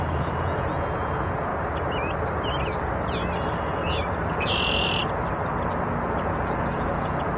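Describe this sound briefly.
Birds calling in a field.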